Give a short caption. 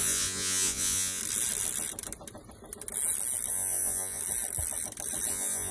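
Baitcasting fishing reel being cranked steadily to bring in a hooked fish, its gears whirring with a fast clicking rhythm.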